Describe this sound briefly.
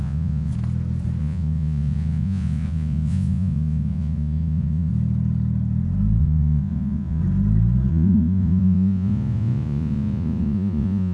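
TVR S Convertible's engine idling steadily.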